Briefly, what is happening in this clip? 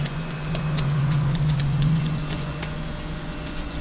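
Barber's scissors snipping hair in runs of quick small clicks, cutting over a comb.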